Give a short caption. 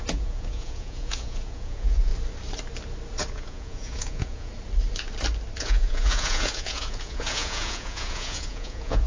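Plastic wrapping and card-pack wrappers being torn and crinkled as a box of trading cards is opened, with scattered light taps of cardboard and cards.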